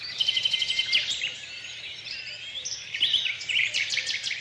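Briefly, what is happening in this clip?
Several songbirds singing and calling at once in woodland, a dense chorus of overlapping chirps and rapid trills.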